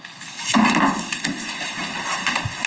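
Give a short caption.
Small audience applauding.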